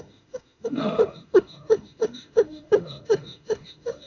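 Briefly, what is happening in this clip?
A cat in labour panting hard with her mouth open.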